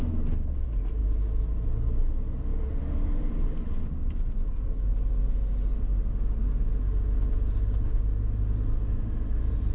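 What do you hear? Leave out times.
Steady low rumble of a VW Crafter camper van's diesel engine and tyre noise, heard from inside the cab while driving along a road.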